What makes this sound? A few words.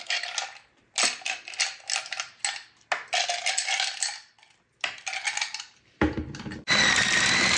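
food processor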